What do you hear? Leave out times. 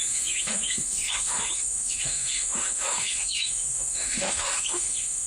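A pet bird chirping in many short, scattered calls.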